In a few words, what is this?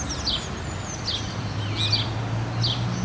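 bird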